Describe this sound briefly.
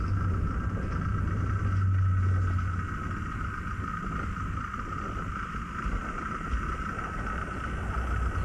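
00 gauge model train running through the layout.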